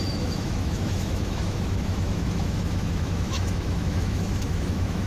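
Female zebra finch giving a few short calls, the clearest two about three and a half and four and a half seconds in, over a steady low background hum.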